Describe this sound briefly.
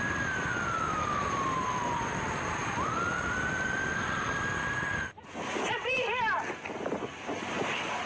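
Emergency vehicle siren in a slow wail, over a steady hiss. Each cycle rises quickly, holds high.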